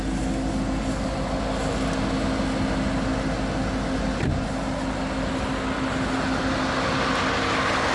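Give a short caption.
Audi RS 6 Avant's twin-turbo V8 idling with a steady hum.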